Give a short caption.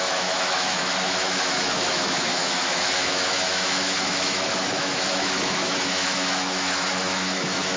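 Pilatus PC-6 Porter's propeller and turbine engine running loud and steady with a deep droning hum, the propeller in reverse pitch to push the aircraft backwards.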